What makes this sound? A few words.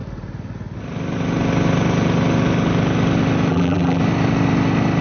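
dredge engine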